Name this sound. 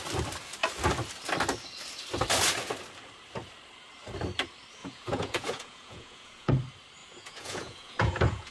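knocking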